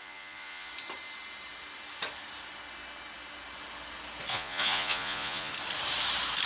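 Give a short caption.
Wood-splitting machine running with a steady hum while its blade cleaves logs.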